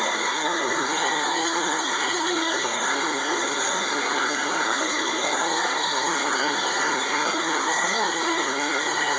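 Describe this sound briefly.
Rotovac 360i rotary carpet extractor running as it is worked over carpet: a continuous suction roar with a steady hum, unchanging throughout.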